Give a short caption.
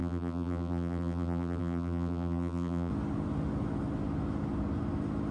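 Inside a GV-E400 diesel-electric railcar under way: a steady diesel engine drone over wheel-on-rail running noise.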